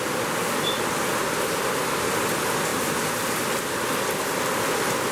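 Heavy downpour: rain falling hard, a loud steady rush.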